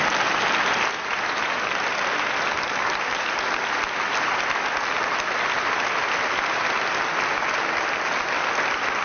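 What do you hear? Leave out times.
A large theatre audience applauding steadily and continuously.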